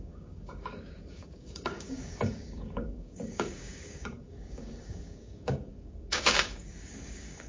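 Scattered scrapes and clicks of a metal tool prying at the lid of a gallon can of primer, with one louder, sharper clack about six seconds in.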